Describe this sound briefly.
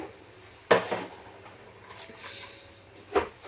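Kitchenware being set down and handled on a steel-topped counter.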